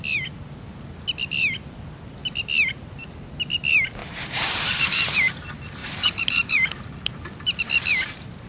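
A bird calling over and over with short, high notes that slide downward, about one or two a second. A brief rush of noise comes about halfway through.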